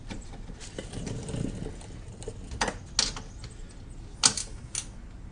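Hand ratchet wrench clicking as a bolt is worked under the car, with a run of small ticks and several sharper metallic clicks in the second half.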